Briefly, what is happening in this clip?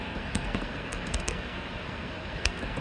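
Computer keyboard typing.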